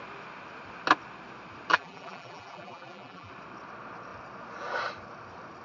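Car wash water spray hitting the windshield and body, heard from inside the car: a steady hiss, with two sharp knocks about a second apart, the first about a second in, and a louder gush of spray about four and a half seconds in.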